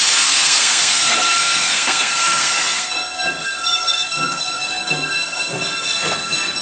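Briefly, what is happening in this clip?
Steam locomotive cab.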